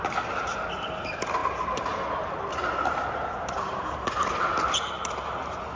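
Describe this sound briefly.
Pickleball paddles striking the hard plastic ball and the ball bouncing on the court: sharp, irregular pocks that echo in a large hall, over a steady murmur of distant voices.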